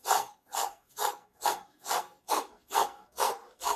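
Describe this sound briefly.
A person doing fast mountain climbers on an exercise mat.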